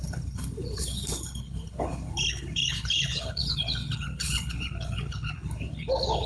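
Birds chirping faintly: a cluster of quick high chirps about two and a half seconds in, and a couple of short falling whistled notes.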